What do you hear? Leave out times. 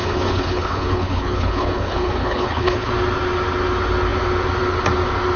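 Monarch Model K engine lathe running under power with its spindle and chuck turning.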